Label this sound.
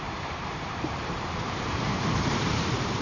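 water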